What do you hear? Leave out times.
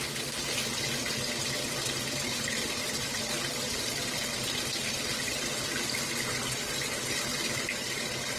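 Water pouring into the tub of an old Magic Chef top-load washing machine as it fills, a steady splashing stream.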